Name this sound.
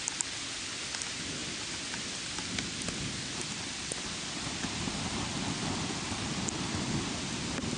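thunderstorm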